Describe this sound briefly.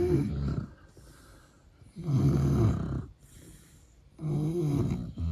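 A French Bulldog snoring.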